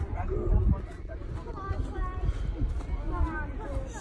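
Indistinct voices of children some distance off, none close to the microphone, over a low rumble of wind on the microphone.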